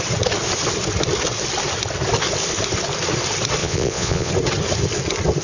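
Strong wind blowing on the microphone, with the rush and splash of choppy water against the hull of a Hobie Tandem Island sailing kayak under sail.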